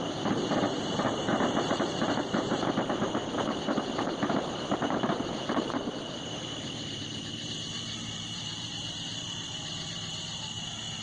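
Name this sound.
fireworks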